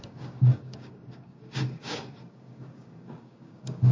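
Sparse clicks and soft thumps from a laptop being operated at a lectern: keys and trackpad tapped, with a couple of louder knocks about half a second in and near the end.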